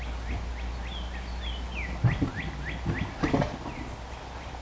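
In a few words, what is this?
cardboard box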